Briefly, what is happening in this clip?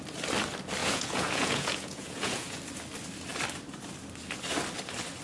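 Plastic protective wrapping crinkling and rustling on and off as it is pulled away from a new camcorder.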